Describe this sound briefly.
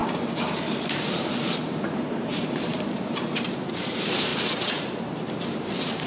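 A blade scraping and peeling the scaly outer skin off a giant bluefin tuna: a run of crisp, rasping scrapes and crackles with a few sharper snaps.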